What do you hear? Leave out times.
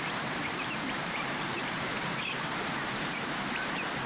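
Young chickens cheeping in scattered short, high calls.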